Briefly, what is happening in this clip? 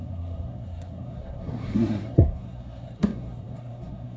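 Steady room hum with a faint constant tone.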